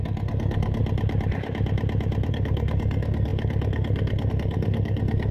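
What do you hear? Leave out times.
Yanmar 2GM20 two-cylinder marine diesel engine running steadily at close range, with the rapid even beat of its firing, on a test run after servicing.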